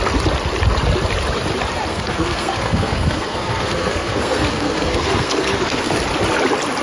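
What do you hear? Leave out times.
Shallow, fast river water rushing over stones and pebbles, a steady wash of noise, with splashing as a person wades knee-deep through the current.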